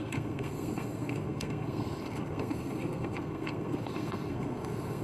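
A few sharp, scattered metallic clicks of a combination wrench against a seat belt anchor bolt as the bolt is worked loose, the loudest a little under one and a half seconds in, over a faint steady low hum.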